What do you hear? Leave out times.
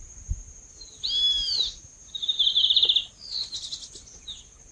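Songbirds calling.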